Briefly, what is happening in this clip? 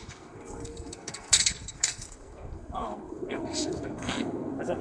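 Sword blade striking a swinging hanging pell.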